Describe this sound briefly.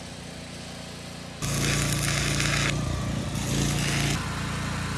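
Electric arc welding on a steel truss frame.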